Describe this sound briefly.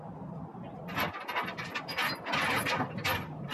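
Steel tie-down chains clinking and rattling in repeated bursts as they are pulled and wrapped around the machine's frame to secure the load on the trailer.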